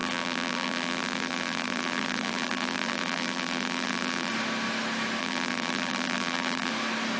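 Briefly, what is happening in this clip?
Mondolfo Ferro Aquila Tornado automatic tyre changer running with a steady mechanical hum as the wheel turns under its bead tools, with a few faint clicks.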